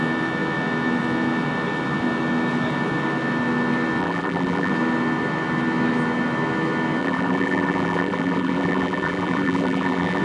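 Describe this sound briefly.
Airbus A320 cabin noise heard at a window seat beside the wing: the steady rush and drone of the jet engines and airflow, with a high engine whine and a low hum that pulses slowly and regularly.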